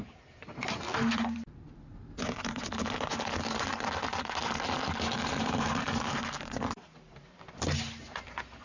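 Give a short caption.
Car tyre crushing things on asphalt.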